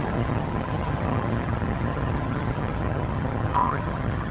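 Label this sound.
ambient noise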